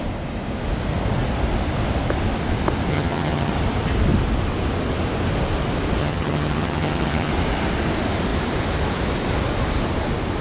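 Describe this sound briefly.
Ocean surf breaking, a steady rushing noise, mixed with wind on the microphone.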